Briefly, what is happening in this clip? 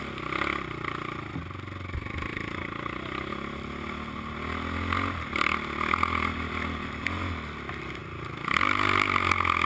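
A four-stroke racing quad's engine heard from on board, revving hard and rising and falling in pitch as it is pushed around the track.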